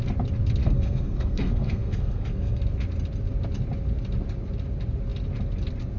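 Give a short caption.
Car driving slowly, heard from inside the cabin: a steady low engine and road rumble with a faint steady hum, and scattered small clicks and rattles throughout.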